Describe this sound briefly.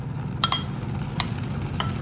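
Ramen broth with soft tofu simmering and sizzling in a pan over a steady low hum.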